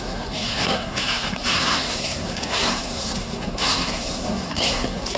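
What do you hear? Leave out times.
A hand tossing crisp fried Kerala mixture (sev, boondi, peanuts and fried chana dal) in a steel plate, working in chilli powder, salt and asafoetida: a dry crunchy rustle with many small clicks of pieces dropping onto the metal.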